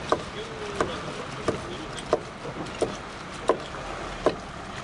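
A steel cleaver chopping sundae (Korean blood sausage) into pieces on a wooden cutting board: about eight sharp chops at an even pace, one roughly every two-thirds of a second.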